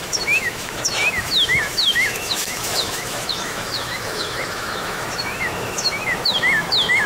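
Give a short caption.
A songbird singing outdoors.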